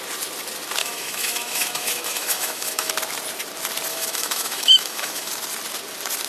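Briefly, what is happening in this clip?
Scattered rustles and light clicks of camping gear being packed away: a sleeping bag stuffed into a nylon stuff sack and its drawcord pulled tight.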